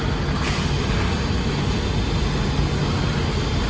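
Steady low hum of airport lounge room tone, with a faint click about two-thirds of a second in.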